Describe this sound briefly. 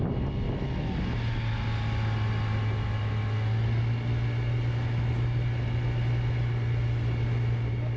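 Motorboat engine running steadily at speed under way.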